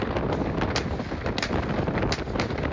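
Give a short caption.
Fireworks rockets and firecrackers going off: many sharp cracks and bangs at irregular, often overlapping intervals, over a steady low background noise.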